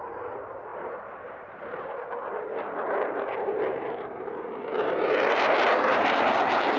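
Eurofighter Typhoon's twin EJ200 turbofans running at display power, the jet noise building and then growing suddenly louder and harsher about four and a half seconds in as the jet pulls round on afterburner.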